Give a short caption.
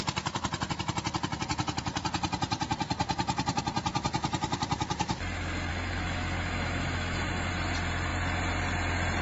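Tractor engines working under load while plowing. First an old tractor's engine runs with a fast, even pulse.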